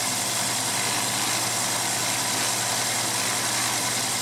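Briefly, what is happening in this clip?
Drill press motor starting up and running steadily, spinning a wooden ring on a mandrel while 1000-grit automotive sandpaper is held against it: a steady hum under a loud hiss of sanding.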